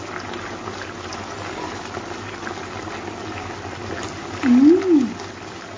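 Barbecue-sauced chicken pieces simmering in a frying pan: a steady bubbling, sizzling hiss with a few small pops. About five seconds in, a person gives one short hum that rises and falls in pitch.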